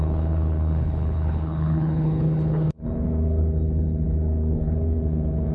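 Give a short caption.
Fishing boat's inboard engine running steadily under way, a deep hum of unchanging pitch.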